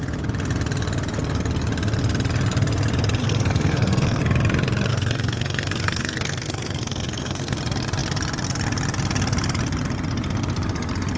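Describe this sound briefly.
Small passenger boat's engine running steadily under a continuous rush of water and wind.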